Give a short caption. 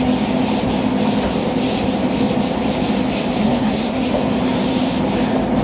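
Felt whiteboard eraser wiping dry-erase marker off a whiteboard: a fast run of short back-and-forth rubbing strokes, each a faint hiss.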